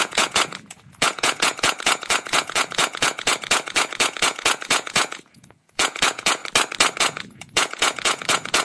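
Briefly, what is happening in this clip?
A 9mm AR-pattern carbine (Colt upper) fired semi-automatically as fast as the trigger can be pulled, working through a 100-round Beta C-Mag drum.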